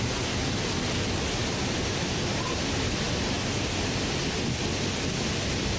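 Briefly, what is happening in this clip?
Storm of strong wind and heavy rain heard on a phone recording: a loud, dense, steady rush of noise.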